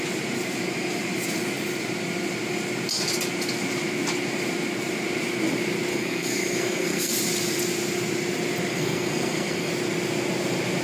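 Automatic tunnel car wash running: a steady hum of its machinery under the hiss of spraying water as cloth curtains and brushes work over a soaped vehicle, with one sharp knock about three seconds in.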